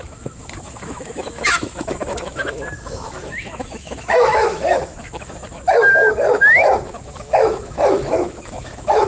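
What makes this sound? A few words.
chicken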